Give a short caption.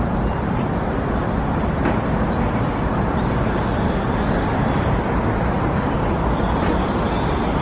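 Steady outdoor rumble and hiss, like distant city traffic or wind on the microphone.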